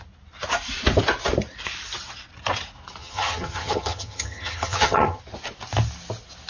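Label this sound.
book pages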